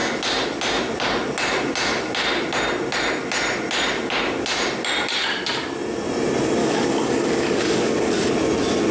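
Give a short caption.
Blacksmith's hand hammer striking red-hot steel on an anvil while forging an axe head.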